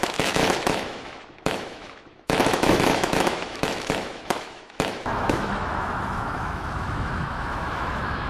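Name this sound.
fireworks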